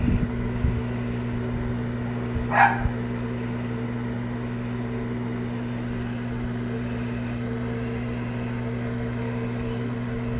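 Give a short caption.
A steady low mechanical hum.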